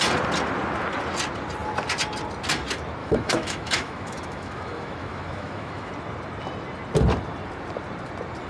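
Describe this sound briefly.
Clicks, knocks and rattles of a bicycle being handled at a car's open rear cargo area.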